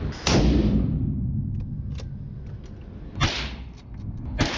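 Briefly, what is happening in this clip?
Four pistol shots on an indoor range, each a sharp crack with a reverberant tail.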